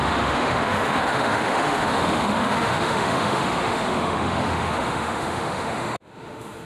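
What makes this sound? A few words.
background noise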